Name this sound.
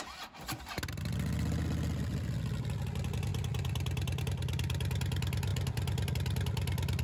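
motorcycle engine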